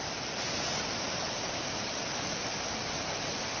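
Steady rushing noise of running water in a flooded concrete storm channel.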